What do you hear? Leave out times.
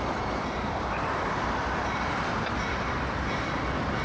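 Norfolk Southern freight train rolling past: diesel locomotives running and cars rumbling on the rails, with several steady tones over the rumble.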